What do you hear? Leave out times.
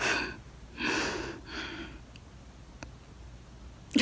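A woman breathing out and sighing several times close to the microphone.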